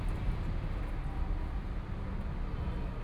Jinan Rd., Taipei City - Sit still
Walking through the site in protest, People and students occupied the Legislative Yuan
Binaural recordings